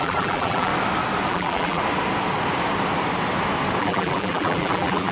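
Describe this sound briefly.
Steady road traffic noise from vehicles running continuously.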